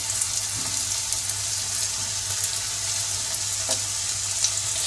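Dough rolls sizzling gently in a little hot oil in a kadhai over a medium flame, with scattered small crackles over a steady low hum.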